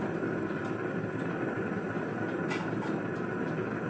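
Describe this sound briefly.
Gas stove burner running under a steel wok of heating oil.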